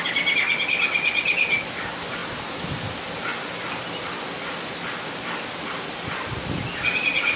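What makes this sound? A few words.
bird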